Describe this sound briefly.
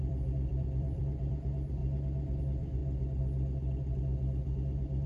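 A large engine idling with a steady low rumble that holds even throughout.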